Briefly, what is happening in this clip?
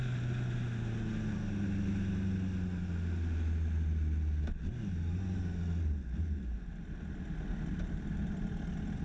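Suzuki GSX1250FA's inline-four engine running under wind rush, its pitch rising and falling with the throttle.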